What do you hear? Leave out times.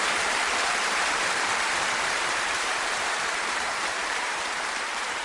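Applause, a dense steady clapping from a group, slowly fading out.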